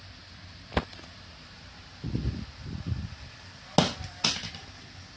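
Handling noise as a hand moves a desktop condenser microphone and its cable: a sharp click, then a few low thumps, then two sharp clicks about half a second apart.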